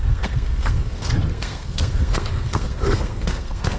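Running footsteps on a paved path, about three footfalls a second in an even rhythm, picked up by a camera carried by the runner, under a low rumble.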